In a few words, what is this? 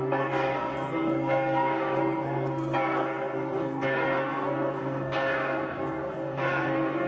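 church bell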